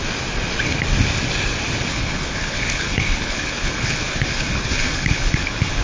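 Wooden dogsled gliding over a snowy trail: a steady hiss from the runners, broken by a handful of sharp clicks and knocks from the sled.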